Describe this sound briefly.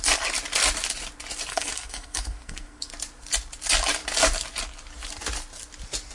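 2014 Panini Prizm football cards being handled and sorted: cards sliding, flicking and tapping against a stack in an irregular string of short rustles and clicks, with crinkling of the foil pack wrapper.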